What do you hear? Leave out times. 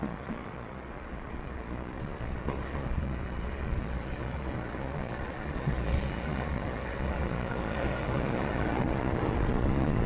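Hamburg S-Bahn class 472 electric multiple unit running into the station, its wheel and motor noise growing steadily louder as the cars pass below.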